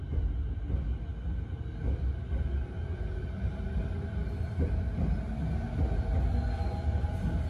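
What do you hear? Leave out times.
JR 209 series electric commuter train pulling out and gathering speed along the platform: a steady low rumble of steel wheels on rail, with clicks over the rail joints and a rising whine from the traction motors as it accelerates.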